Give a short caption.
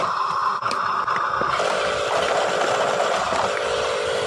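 Radio-controlled dump truck's small electric drive motor and gearbox whining as it drives.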